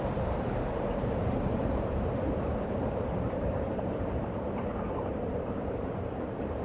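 Ocean surf: a steady, low rushing wash with no separate wave breaks.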